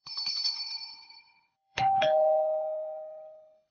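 A bell rung rapidly, a quick run of bright metallic strikes that fades out within about a second and a half. Then a two-note ding-dong chime like a doorbell, the second note lower, ringing on for a couple of seconds as it dies away.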